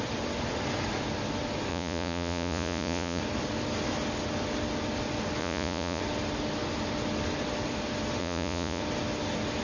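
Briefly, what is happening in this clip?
KSRTC deluxe air bus underway on the road: a steady engine drone and road noise with a few constant hum tones, unchanged in pace throughout.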